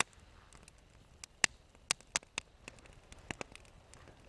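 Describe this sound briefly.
Wood campfire crackling.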